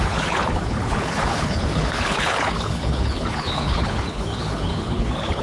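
Small wind-driven ripples lapping softly at a lake shore, with a few gentle surges, over a steady low rumble of wind on the microphone.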